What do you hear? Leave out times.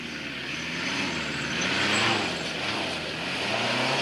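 Jeep Cherokee (XJ) engine revving up and down as it ploughs through a deep mud bog, wheels churning and throwing mud.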